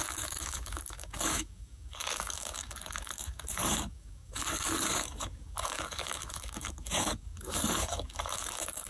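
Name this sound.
slime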